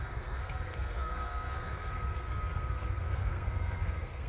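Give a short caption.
Outdoor ambience: a steady insect hiss over a low rumble of wind on the microphone.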